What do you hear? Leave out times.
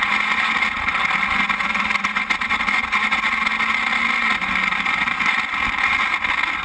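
Open-wheel race car's engine running while the car stands still, a steady note whose pitch wanders slightly up and down.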